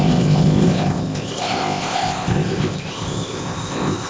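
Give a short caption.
Electric drill driving a Hole Dozer hole saw through the plastic and foam wall of an ice chest.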